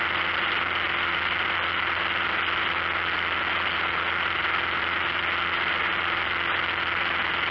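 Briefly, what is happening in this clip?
Steady drone of a light aircraft's engine and spinning propeller at climb power, heard from inside the cockpit as the plane climbs away after takeoff, with rushing airflow noise over it.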